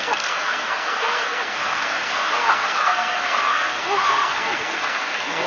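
Indistinct chatter of onlookers, several voices talking at once with no clear words.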